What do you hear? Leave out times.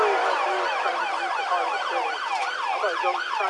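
Police cruiser siren on the rapid yelp setting.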